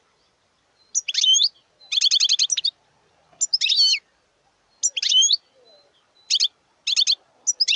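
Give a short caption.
European goldfinch singing.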